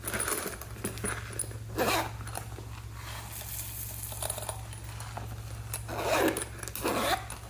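Zipper on a strawberry-shaped zip pouch being pulled, several short rasping zip strokes with a few clicks and handling rustles, over a steady low hum.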